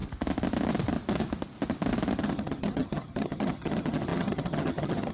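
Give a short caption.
Aerial fireworks shells bursting in a dense finale barrage, the bursts running together with hardly a pause.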